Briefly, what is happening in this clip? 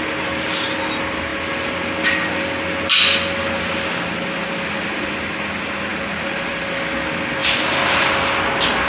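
Steady hiss and hum of welding stainless steel square tubing, broken by several sharp metallic knocks of steel tubes being handled.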